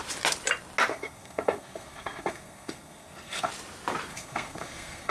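Scattered light knocks and clinks of metal parts being handled as a manual transmission is lifted and lined up against an engine's clutch and bellhousing.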